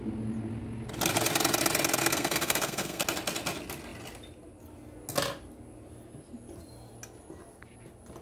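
Old black sewing machine stitching: a fast, even clatter of the needle mechanism that starts about a second in and runs for about three seconds before stopping. A brief knock or rustle follows about five seconds in.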